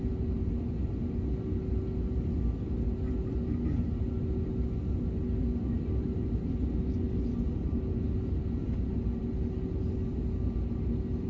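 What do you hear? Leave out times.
Airbus A321neo cabin sound while taxiing: the engines run at idle as a steady low rumble, with a constant low hum throughout.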